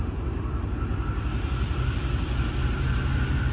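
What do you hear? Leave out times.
Diesel freight locomotive running with a steady low drone that grows louder over the clip.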